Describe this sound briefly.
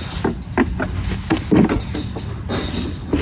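Irregular hollow knocks, thumps and scrapes of a plastic automatic livestock waterer being tipped, set down and shifted into place on a concrete pad.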